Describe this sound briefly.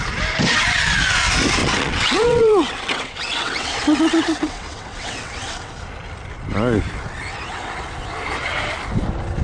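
Traxxas Slash 4x4 RC truck's electric motor whining in short bursts that rise and fall in pitch as it is throttled, with spells of hiss as it drives over grass.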